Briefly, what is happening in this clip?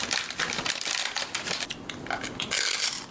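Crunchy Pepero biscuit sticks being bitten and chewed close to the microphone.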